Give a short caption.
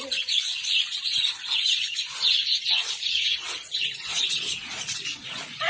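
A flock of lovebirds chattering in dense, high, continuous chirps.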